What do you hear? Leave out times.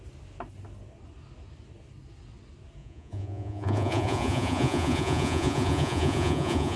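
Brother LX3817G electric sewing machine stitching a seam through two layers of fabric.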